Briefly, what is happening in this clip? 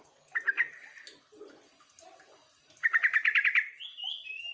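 Yellow-vented bulbul calls.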